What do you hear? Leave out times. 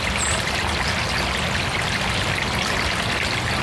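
Water of an artificial backyard stream trickling and pouring steadily.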